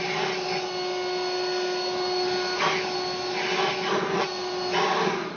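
Leaf blower running steadily at full power, a motor whine over rushing air, blasting wet snow off small evergreen shrubs. The sound fades away near the end as the blower is shut off.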